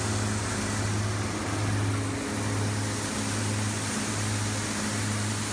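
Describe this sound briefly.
New Holland CR9040 combine's diesel engine running steadily at a constant pitch while it unloads soybeans through its unloading auger.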